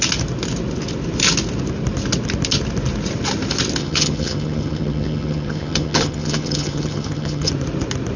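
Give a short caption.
Packing tape being picked at and peeled off a cardboard parcel: irregular small clicks, crinkles and short tearing sounds.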